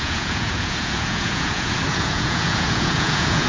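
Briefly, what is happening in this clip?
A small hatchback car driving through deep floodwater, its wheels and body pushing and churning a wave of water, with the engine running under the rush of water. The sound grows gradually louder as the car comes closer.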